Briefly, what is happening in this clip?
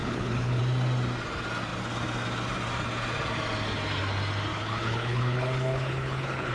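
Electric winch on a Ford Ranger winding in its cable to drag a stuck 4WD out of a creek crossing.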